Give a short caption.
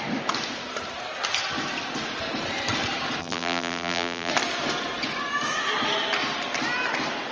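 Badminton doubles rally.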